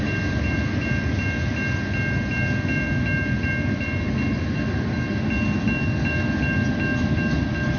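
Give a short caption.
CN freight train rolling past, a steady low rumble with several thin, steady high-pitched tones held above it and a few faint clicks.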